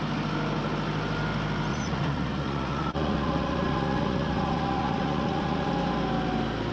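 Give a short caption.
Kubota M6060 tractor's four-cylinder diesel engine running steadily while the tractor grades dirt.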